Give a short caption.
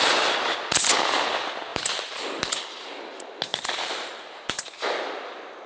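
A volley of shotgun shots at doves from several guns.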